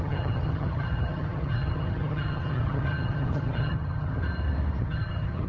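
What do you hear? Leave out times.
Freight train passing close by.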